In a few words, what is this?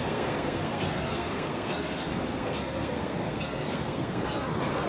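gull chick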